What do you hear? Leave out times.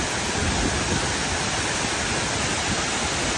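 Waterfall rushing, a steady roar of falling water.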